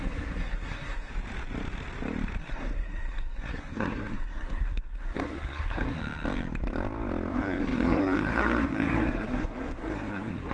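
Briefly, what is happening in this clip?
Motocross dirt bike engine revving hard and dropping off again and again as the bike is ridden around the track, with brief cuts in the sound and some clattering.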